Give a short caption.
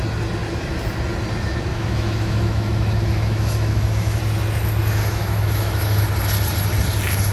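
A long freight train of coal cars rolls by with a steady rumble of wheels on rail.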